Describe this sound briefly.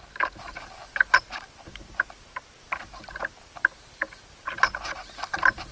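Spinning reel clicking in irregular bursts while a heavy fish is played on a sharply bent rod.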